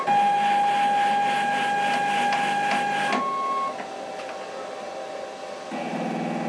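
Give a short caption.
CNC router's stepper motors driving the axes.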